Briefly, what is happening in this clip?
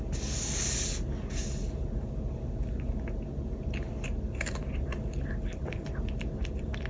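Cat right at the microphone making small, faint clicking mouth sounds.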